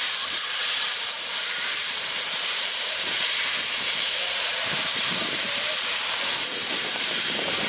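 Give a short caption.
MÁV Class 424 steam locomotive venting steam from its cylinder drain cocks as it moves off, a steady hiss.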